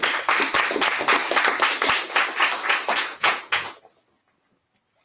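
Audience applauding, a dense patter of many hands clapping that cuts off suddenly about four seconds in.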